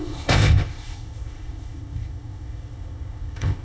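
A single heavy thump about half a second in, then a low steady hum with a faint click near the end.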